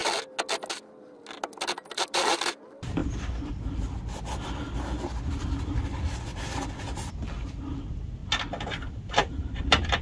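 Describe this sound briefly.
Cordless drill running a step drill bit through the steel frame rail, cutting and scraping in uneven bursts with a low motor hum, opening the hole to 11/16 in for a rivet nut.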